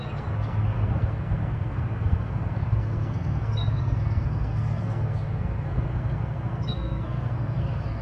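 Steady outdoor background noise, a low rumble under a hiss, with three short high bird chirps spread through it and a quick ticking trill about two and a half seconds in.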